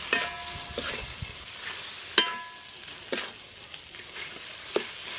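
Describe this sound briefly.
Shrimp stir-frying with fish sauce and seasonings in a hot pan.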